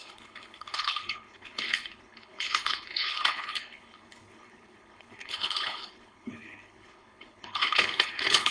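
Clear plastic shrink seals on sauce bottle caps crinkling and tearing as the bottles are opened, in several short bursts with quiet gaps between, the longest near the end.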